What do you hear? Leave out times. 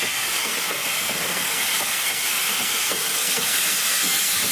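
Steam locomotive venting steam: a loud, steady hiss with faint thin whistling tones in it.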